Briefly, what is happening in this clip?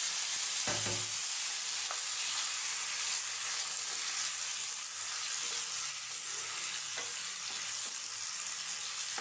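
Tomato paste sizzling as it fries in hot ghee with onions and spices, being stirred with a wooden spoon that knocks against the pan a few times. The sizzle is loudest just after the paste goes in and slowly eases as the masala cooks down.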